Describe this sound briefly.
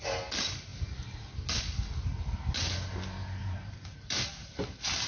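Thick weeds being slashed by hand with a blade.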